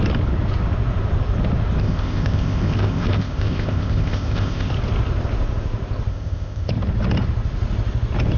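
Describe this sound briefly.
Scooter riding along a road: its small engine running under a steady low rumble of road and wind noise.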